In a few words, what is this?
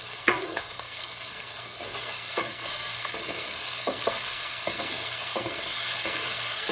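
frying pan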